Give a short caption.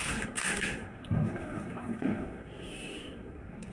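Crisp fried puri shells crackling as fingers press and break holes in them.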